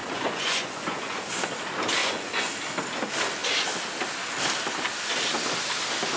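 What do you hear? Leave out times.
Ty3-2 steam locomotive working slowly past with a train of open freight wagons.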